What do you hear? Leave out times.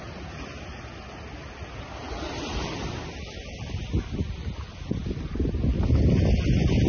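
Small lake waves washing against a rocky shore, swelling and easing.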